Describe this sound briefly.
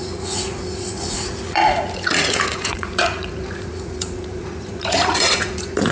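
A silver tumbler being rubbed by hand with cleaning paste over a steel bowl.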